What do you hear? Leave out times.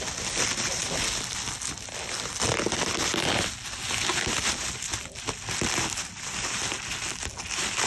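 Plastic bubble wrap crinkling and rustling as it is handled and cut open with scissors.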